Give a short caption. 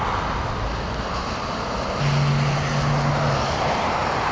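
Cars and SUVs driving through deep floodwater on a road, their tyres throwing up spray in a loud rushing splash that swells as each one passes, with engines humming underneath.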